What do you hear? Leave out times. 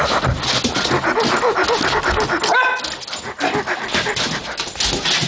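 Keeshond puppy panting as it runs about on a hardwood floor, with many quick clicks and taps throughout.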